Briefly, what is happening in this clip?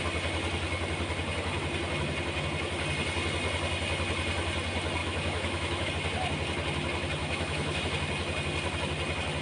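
Large sawmill band saw running steadily, its blade ripping lengthwise through a huge trembesi (rain tree) log in one even, unbroken machine drone.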